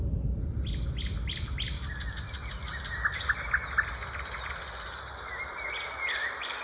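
Birds chirping in a run of quick, repeated short calls starting about half a second in, over a steady low rumble.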